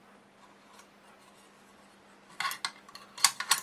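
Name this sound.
stepper driver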